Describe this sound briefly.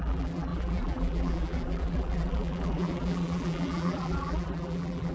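Busy city street ambience.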